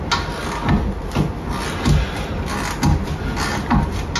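Socket wrench turning the draw bolt of a bearing press tool, a short click or creak with each stroke, about one or two a second, as a new rear wheel bearing is pressed into a VW Transporter's hub.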